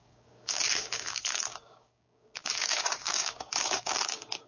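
Clear plastic bag crinkling as it is handled with a metal dog tag and ball chain inside, in two bursts: one about half a second in lasting about a second, and a longer one from about two and a half seconds in until near the end.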